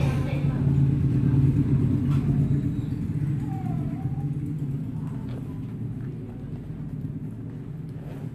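A steady low rumble, loudest about one and a half seconds in and then slowly fading, with faint voices in the room.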